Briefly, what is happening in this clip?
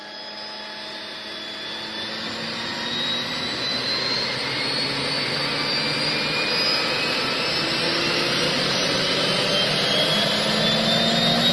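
Gas turbine engine of a 1968 Lotus Type 56 Indy car starting up.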